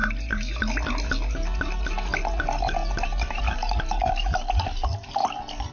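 Red wine poured into a wine glass: splashing and gurgling as the glass fills, the stream thinning to drips near the end.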